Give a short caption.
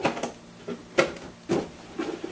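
Handling noise as a camcorder and its cardboard box are moved about and set down on a wooden table.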